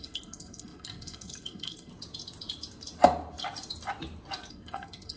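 Hands mixing damp boiled corn kernels with cornflour and spices in a steel bowl: a run of soft wet clicks and squelches, with one louder knock a little over three seconds in.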